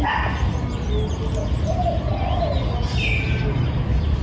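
Spotted doves cooing: a run of low, arching coo notes, with a small bird's brief chirp about three seconds in over a steady low background rumble.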